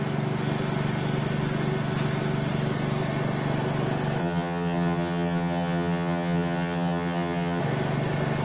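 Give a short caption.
The air compressor of a BD FACSCanto II flow cytometer's fluidics cart runs with a steady hum and hiss, on a cart whose pressure relief valve keeps opening.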